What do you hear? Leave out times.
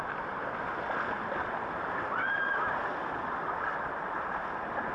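Steady rush of water down a waterslide with a rider sliding through it, an even wash of water noise.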